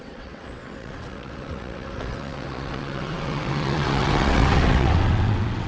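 A car approaching along the road and passing close by: tyre noise and a low engine hum swell steadily to a peak about four to five seconds in, then begin to fade.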